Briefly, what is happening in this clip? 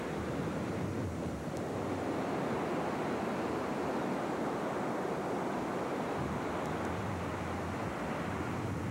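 Steady rush of ocean surf mixed with wind buffeting the camcorder microphone.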